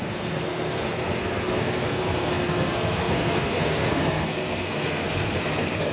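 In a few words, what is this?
car engine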